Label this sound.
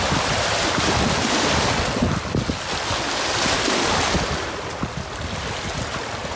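wind and water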